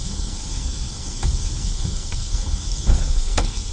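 A gloved hand and rag scrubbing a 1976 Chevy Blazer's steering wheel, making a few faint, scattered rubs and squeaks, the loudest near the end. A steady high-pitched hiss runs underneath.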